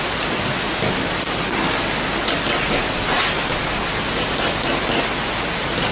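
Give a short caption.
Staedtler Mars Lumograph HB graphite pencil scratching on hot-press watercolour paper: many short, faint strokes in quick succession as grass strands are drawn.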